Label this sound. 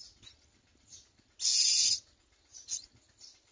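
bird chicks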